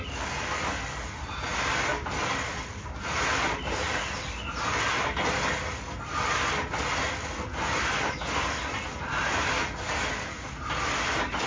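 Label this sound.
weightlifting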